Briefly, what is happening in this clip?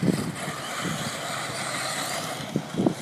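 Radio-controlled off-road cars running on a dirt track.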